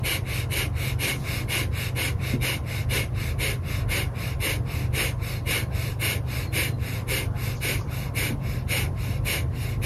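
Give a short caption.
Breath of fire: a woman's rapid, forceful exhalations through the nose, each one a sharp puff driven by a quick, hard pull of the belly toward the spine.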